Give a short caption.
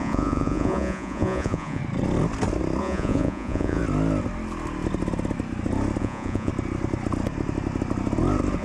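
Dirt bike engine revving in repeated short throttle blips and dropping back again, as the bike is ridden slowly over rocks in a trials-style section, with a few knocks along the way.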